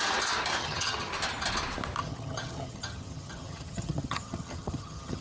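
A horse's hoofbeats as a leopard Appaloosa cross filly moves over dirt: scattered clicks and a few low thuds about two-thirds of the way in. It opens with a loud rush of noise lasting about a second and fading.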